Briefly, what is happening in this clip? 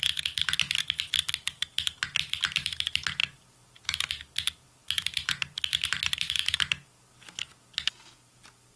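Fast typing on a Geonworks F1-8X custom mechanical keyboard with lubed Everglide Dark Jade Black linear switches and GMK Rudy keycaps.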